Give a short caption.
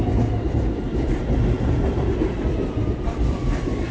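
New York City Subway R160 train pulling into the station past the platform: a loud rumble and wheel clatter, with a faint whine that falls slowly in pitch as the train brakes.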